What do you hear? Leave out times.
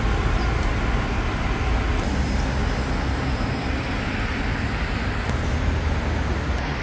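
Steady outdoor city background noise: a continuous low rumble under an even hiss, typical of distant road traffic.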